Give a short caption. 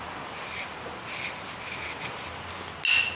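Felt-tip marker rubbing along a steel knife blade in several short strokes, inking the edge bevel before sharpening.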